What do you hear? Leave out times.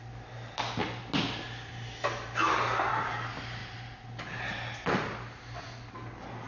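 Scattered knocks and clanks of gym equipment as a lifter settles onto a flat bench under a loaded barbell in a squat rack.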